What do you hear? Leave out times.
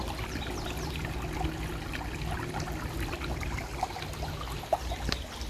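Shallow creek water trickling and babbling over rocks, soft and steady.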